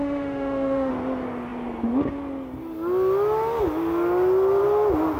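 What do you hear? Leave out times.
Porsche GT3 naturally aspirated 4.0-litre flat-six revving hard: its pitch climbs and drops sharply several times at the gear changes.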